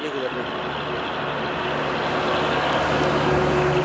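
A heavy goods truck approaching along the road and passing close by, its engine and tyre noise growing steadily louder as it nears.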